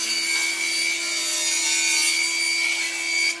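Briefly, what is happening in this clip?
Hitachi combination woodworking machine's table saw running.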